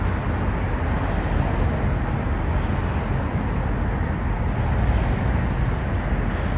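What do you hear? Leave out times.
Steady outdoor background noise: a low rumble with an even hiss over it, and no distinct events.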